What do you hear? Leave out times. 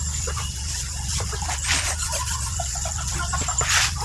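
Chickens clucking, with a few short scrubbing sounds of a cloth being rubbed over an alloy wheel rim.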